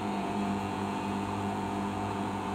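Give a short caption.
Arçelik 5083 front-loading washing machine in its wash phase, its motor humming steadily as the drum turns an overloaded load of wet mixed clothes.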